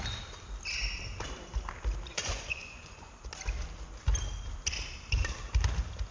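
Badminton rally on a wooden sports-hall floor: heavy thuds of footwork and landings, short squeaks of court shoes, and sharp cracks of rackets striking the shuttlecock, ringing in the large hall.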